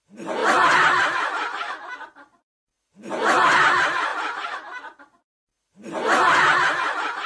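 Snickering laughter, three alike bursts of about two seconds each with dead silence between them, typical of a laugh clip dubbed over the picture.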